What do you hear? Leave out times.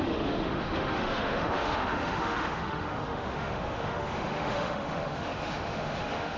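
Boeing 737 MAX 8 airliner's CFM LEAP-1B turbofan engines on final approach and landing.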